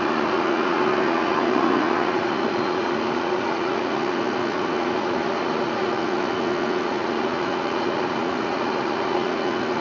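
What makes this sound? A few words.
shop vacuum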